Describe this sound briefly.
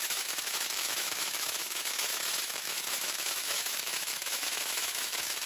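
Sony Fireworks crackling fountain firework spraying sparks with loud, continuous crackling.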